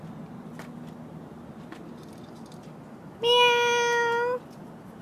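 A cat meowing: one long, even-pitched meow about three seconds in, and a short falling mew right at the end.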